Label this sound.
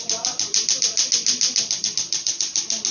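spark gap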